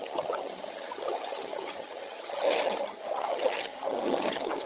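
Mountain stream running, with a few louder irregular bursts over it in the second half.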